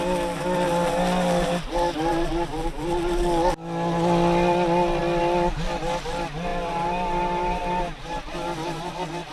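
Small petrol engine of yard equipment running steadily, its pitch wavering slightly, with an abrupt break about three and a half seconds in.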